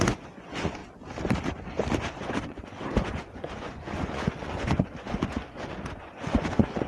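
Footsteps on dry, cracked mud: a person walking at a steady pace, about two dull thuds a second.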